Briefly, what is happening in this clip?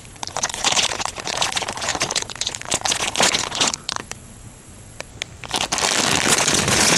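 Packaging being handled.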